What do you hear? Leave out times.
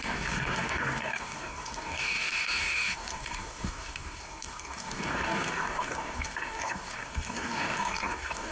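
A scuba diver breathing through a regulator underwater: a hissing inhale alternating with a bubbling exhale.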